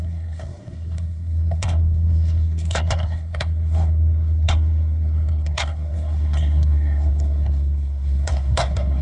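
Scattered sharp clinks and knocks over a steady low rumble that cuts off near the end.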